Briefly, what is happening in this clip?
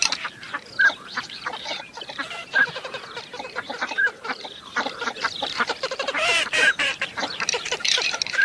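Flock of teal ducks calling: many short high whistled pips and quacks.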